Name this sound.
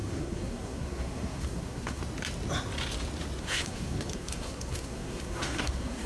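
climber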